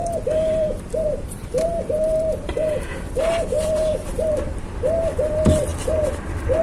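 A dove cooing, a three-note phrase of short, long, short notes repeated about five times at a steady pace. A couple of faint taps come in between.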